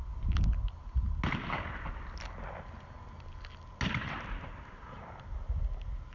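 Two gunshots, most likely shotguns on the clay-target range, about two and a half seconds apart, each a sharp crack with a short echoing tail. A low rumble sits underneath.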